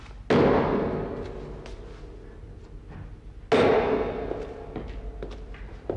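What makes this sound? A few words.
booming strike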